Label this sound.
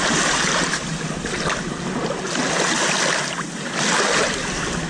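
waves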